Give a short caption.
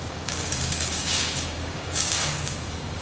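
Battery-powered stick welding arc, a rod fed from lithium batteries through jumper cables, crackling irregularly as the rod burns into the steel.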